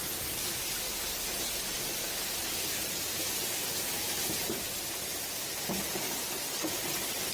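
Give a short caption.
Heavy rain pouring steadily.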